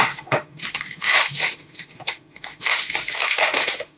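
Plastic wrapping crinkling and tearing, with cardboard rustling, as a sealed Upper Deck hockey card box is unwrapped and opened by hand. It comes in uneven bursts: a few short crackles, then two longer rustles, one in the middle and one near the end.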